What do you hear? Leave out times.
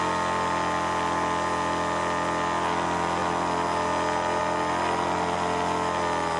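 Paramotor engine and propeller running steadily in flight.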